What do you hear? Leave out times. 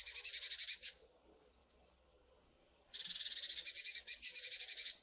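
Eurasian blue tit calling.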